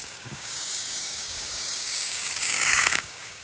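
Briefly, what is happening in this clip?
Icy, crumbly snow being squeezed and crumbled by hand close to the microphone.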